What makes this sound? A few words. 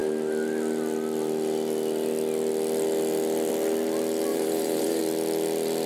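tractor engine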